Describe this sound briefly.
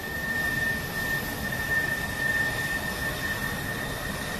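Jet airliner engines running, fading in from silence and growing steadily louder.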